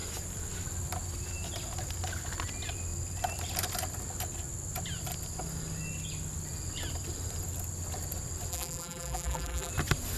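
Outdoor ambience of insects droning in a steady high pitch, with scattered short bird chirps over a low rumble. A few sharp clicks and knocks come near the end.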